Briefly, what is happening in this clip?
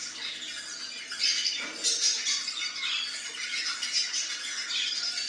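Budgerigars chattering: a busy, unbroken stream of fast high chirps, warbles and squawks from several birds together.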